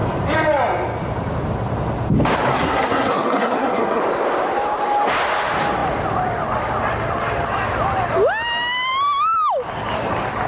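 A film-set street explosion: a sharp blast about two and a half seconds in, then a long rushing roar of the blast. Near the end a rising wail comes in over it.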